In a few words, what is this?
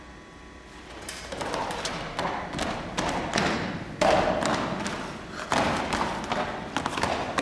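footsteps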